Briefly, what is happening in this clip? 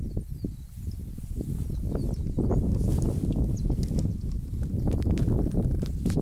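Gusty wind buffeting the microphone.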